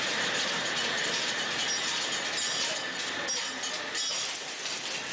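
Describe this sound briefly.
Old woollen-mill textile machinery running.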